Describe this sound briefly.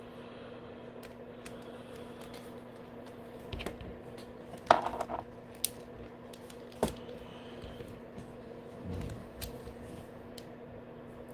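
Hard plastic action figure being handled and turned in the hands: scattered light clicks and taps of plastic.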